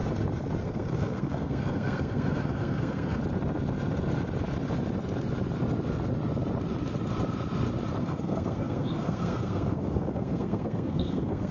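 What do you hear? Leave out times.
Motorcycle engine running while riding, with wind and road noise on the microphone. A thin high whine drifts up and down in pitch as the speed changes.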